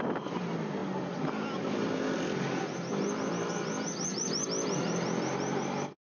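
Auto-rickshaw engine running steadily with street traffic around it, heard from inside the moving auto-rickshaw. The sound cuts off suddenly about five and a half seconds in.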